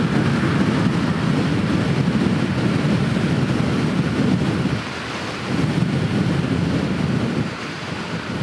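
Heavy wind buffeting on the microphone of a scooter ridden at close to its top speed, around 60 mph: a dense, low rushing that eases briefly about four and a half seconds in and again about seven and a half seconds in.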